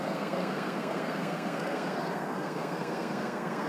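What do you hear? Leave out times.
Steady rushing of shallow creek water flowing over a riffle, even and unbroken.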